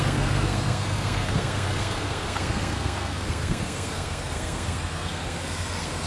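Outdoor ambience with a steady low hum, like an engine or motor running at a distance, under a haze of wind noise; a few faint high chirps near the end.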